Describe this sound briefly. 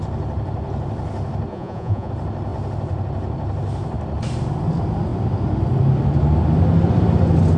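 Caterpillar C9 ACERT diesel engine of a Neoplan AN459 articulated bus, heard from inside the bus, running steadily under way.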